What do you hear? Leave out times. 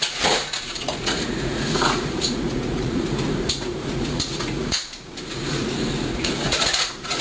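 A hammer striking a portable CD player.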